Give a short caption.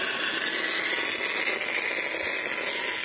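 MIG welding arc from a six-axis welding robot, hissing steadily as it lays a weld along steel plate seams.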